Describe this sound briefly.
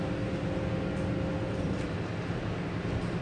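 Scania N230UD double-decker bus engine and drivetrain heard from the upper deck while under way: a steady drone.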